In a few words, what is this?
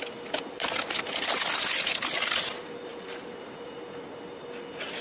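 plastic wrapper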